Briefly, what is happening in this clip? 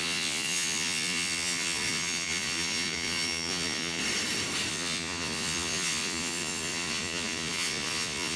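Freight cars rolling past on curving track: a steady rumble of steel wheels on the rails with a high, sustained squeal of wheels against the rail.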